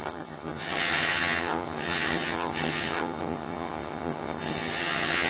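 Wind buffeting the microphone on an open ferry deck in four gusts that start and stop abruptly, over a low steady rumble.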